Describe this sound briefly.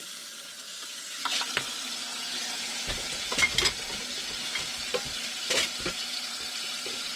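Kitchen faucet running into a sink as dishes are washed, with scattered clinks and knocks of dishes and utensils.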